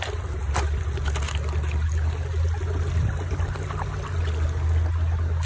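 Shallow creek water trickling over rocks, under a steady low rumble on the microphone, with a sharp knock about half a second in and another near the end.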